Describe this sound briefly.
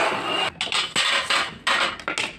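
A cardboard shipping box being torn open and handled.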